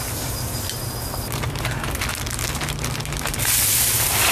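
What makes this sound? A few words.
coffee grounds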